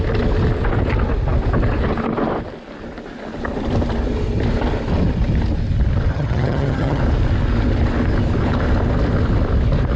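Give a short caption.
Wind rushing over the microphone of a mountain bike descending a rough trail at speed, with the rattle of the bike over the ground.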